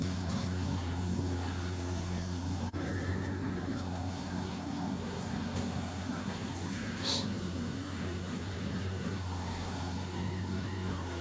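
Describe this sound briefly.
Digger's engine running steadily, a low even hum.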